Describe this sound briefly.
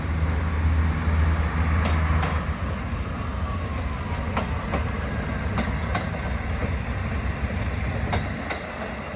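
Two-car KiHa 40 diesel railcar set pulling away: its diesel engine drones steadily under power.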